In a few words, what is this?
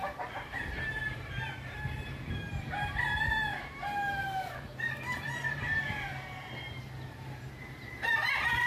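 rooster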